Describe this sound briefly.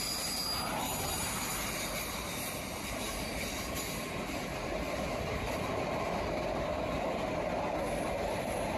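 The Ghan's stainless-steel passenger carriages rolling past close by.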